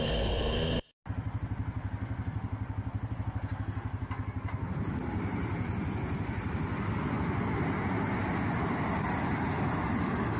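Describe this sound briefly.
Dirt bike engine revving up and down as it rides. After a sudden cut, a steady rush of noise over a tractor engine's running: a tractor pulling a row of burning flame-weeder burners.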